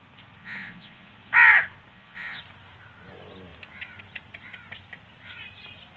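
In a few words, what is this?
crow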